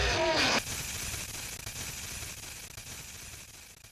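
A loud, sudden burst with a wavering pitch, under a second long, gives way to the hiss of TV static, which slowly fades.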